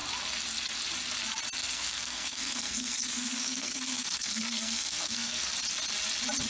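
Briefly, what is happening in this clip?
Salmon fillets frying in avocado oil with herbs and butter in a nonstick pan: a steady sizzle.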